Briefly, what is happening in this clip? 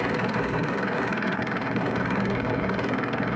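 Kubota ZT120 walking tractor's single-cylinder diesel engine running with a rapid, knocking putter while it labours to haul its loaded trailer out of the mud.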